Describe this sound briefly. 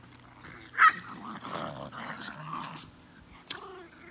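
Small dogs play-fighting, growling almost without pause, with several sharp, loud yaps breaking through.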